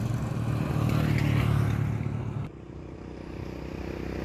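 Motor vehicle engine running steadily close by, dropping off abruptly about two and a half seconds in and then building back up.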